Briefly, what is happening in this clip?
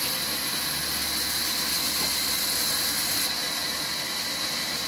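Sawmill band saw running and cutting lengthwise through a long wooden slab as it is pushed through by hand: a steady, loud machine noise with a strong high hiss.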